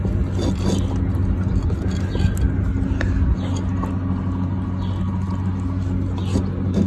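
Husky puppies licking out nearly empty clay bowls: wet lapping and the bowl scraping and knocking in scattered soft clicks, over a steady low hum. There is a brief louder sound near the end.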